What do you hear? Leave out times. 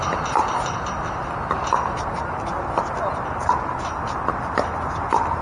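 A pickleball rally.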